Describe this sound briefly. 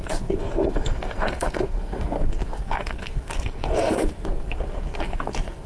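Close-miked eating of thick, sauce-coated Chinese glass noodles.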